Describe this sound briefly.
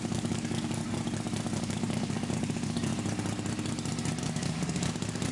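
The V-twin engine of a 1966 Harley-Davidson Panshovel 1200 running steadily, with a fast, even firing beat.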